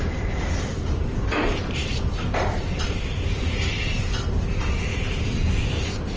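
Watercolour brush rubbing faintly on paper as red paint is stroked on in streaks, with a couple of soft taps about one and two seconds in.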